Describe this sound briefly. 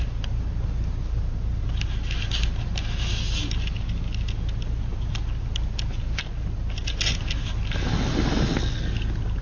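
Young rabbit nibbling and chewing greens close to the microphone: quick crisp crunching clicks.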